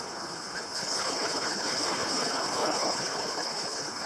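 Shallow surf washing in over sand at the water's edge: a steady rush of breaking foam that swells a little about half a second in.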